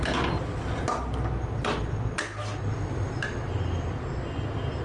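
A metal cooking utensil knocking against a steel kadai while vegetables are stirred in it: four sharp clinks, the third the loudest, over a low steady hum.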